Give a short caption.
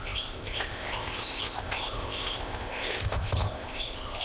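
Rough stones being set into a wall bedded in wet mud mortar: scattered knocks and clacks of rock on rock, with scraping and squelching of mud, over steady high-pitched chirping.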